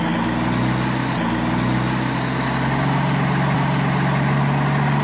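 A truck engine idling, a loud, steady low drone.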